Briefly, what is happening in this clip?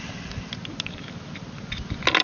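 River snail shells clicking and clattering against each other and the sides of a plastic bucket as they are dropped in and handled, with scattered clicks.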